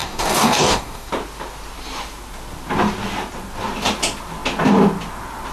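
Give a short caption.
Kitchen handling noises while a tub of plain yogurt is fetched.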